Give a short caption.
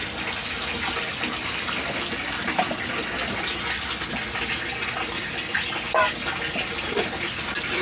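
Metal spatula scraping and knocking against an iron kadai as a cabbage and potato curry is stirred, with a quick run of clatters early on and a couple of louder knocks.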